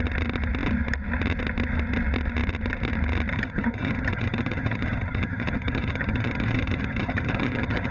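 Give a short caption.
Mountain bike riding over a rough, rocky dirt trail, heard from a seatpost-mounted camera: a steady low wind rumble on the microphone, with the tyres crunching and many small knocks and rattles from the bike as it rolls over the ground.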